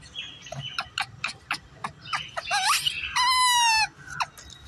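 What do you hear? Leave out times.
A baby rhesus macaque calling: a run of short sharp clicks.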